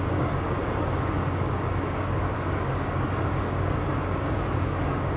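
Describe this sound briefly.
Steady road noise inside a moving car's cabin: tyre and wind rush with a constant low hum.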